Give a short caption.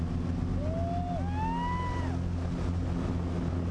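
Piston engine and propeller of a small single-engine skydiving plane running steadily, heard from inside the cabin with wind on the microphone.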